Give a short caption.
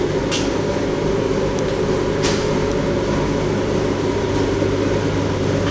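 Steady low hum of greenhouse air-handling fans, with a few scattered faint clicks.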